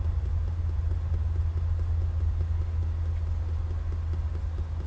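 Graphite pencil point tapping rapidly and lightly on sketchbook paper, stippling dots and short marks, heard as many faint ticks over a steady low hum.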